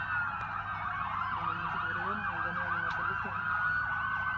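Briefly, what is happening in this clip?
Several emergency-vehicle sirens wailing at once, their rising and falling tones overlapping continuously, over a low steady hum.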